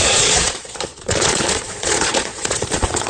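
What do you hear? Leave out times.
A brown paper mailer envelope being torn open and crinkled by hand.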